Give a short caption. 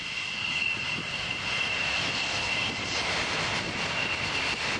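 Lockheed F-104 Starfighter jet engines running on the runway.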